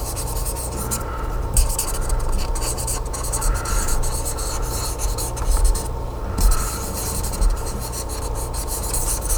Sound effects > Objects / House appliances
OBJWrite-Blue Snowball Microphone Permanent Marker, Writing Nicholas Judy TDC
A permanent marker writing.